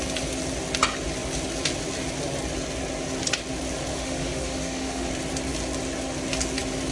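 Steady commercial-kitchen background: an exhaust hood fan running with a steady hum, and food sizzling in hot oil. Three short sharp clicks of utensils come about a second in, midway and near the end.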